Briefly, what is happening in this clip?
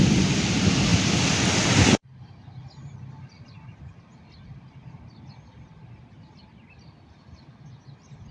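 Storm noise of wind and heavy rain.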